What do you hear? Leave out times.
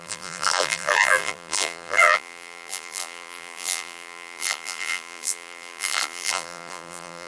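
Cordless drill-driver running in short bursts while driving screws into plywood runners, with small clicks and rattles of screws and parts being handled between the bursts.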